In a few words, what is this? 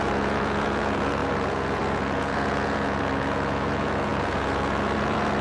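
drone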